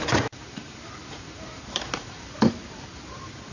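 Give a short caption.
Scattered short knocks, clicks and brief scrapes of objects being handled.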